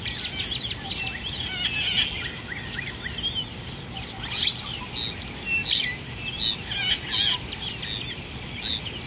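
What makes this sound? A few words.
birds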